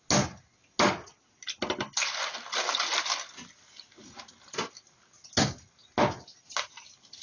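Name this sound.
knife chopping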